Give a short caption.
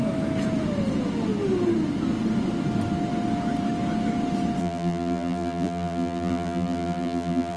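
Inside the cabin of a Boeing 777-300ER taxiing: the steady rumble of its GE90-115B engines at low thrust, with a steady whine on top.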